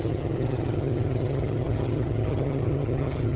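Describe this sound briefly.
Kawasaki ER-5 parallel-twin motorcycle engine running at low, steady revs as the bike creeps along in slow traffic, with no big revving.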